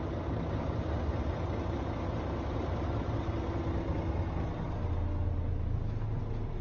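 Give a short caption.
Scania P410 concrete mixer truck's diesel engine idling steadily.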